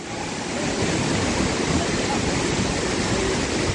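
Steady rush of running water, building up over the first second and then holding level.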